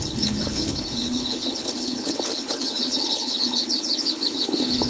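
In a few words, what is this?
frying pan sizzle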